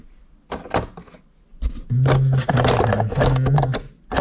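Hard plastic clicks and knocks as yellow egg trays are pushed and snapped into place in a mini automatic incubator, about a second in, near two seconds and again near the end. In between, a man hums low and wordlessly for about two seconds.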